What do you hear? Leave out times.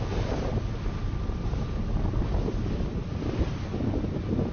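Wind buffeting the microphone on a boat under way, over the steady rush of choppy sea water.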